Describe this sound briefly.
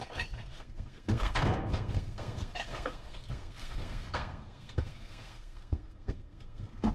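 Rummaging through trash in a dumpster: irregular clattering, knocking and rustling as discarded items are pushed aside and picked up.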